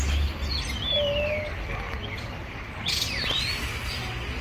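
Small birds chirping: several short whistled calls that glide up and down in pitch, over a steady low rumble that is louder for the first half second.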